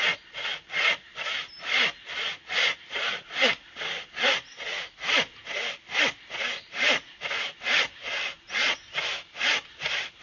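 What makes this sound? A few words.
hand saw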